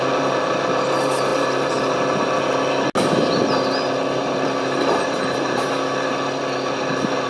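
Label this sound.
engine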